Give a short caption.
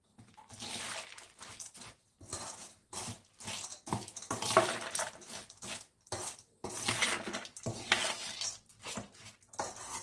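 Metal spoon mixing puffed rice in a stainless steel bowl.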